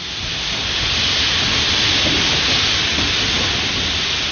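Shay geared steam locomotive venting steam: a steady, loud hiss that builds over the first second, over a low rumble.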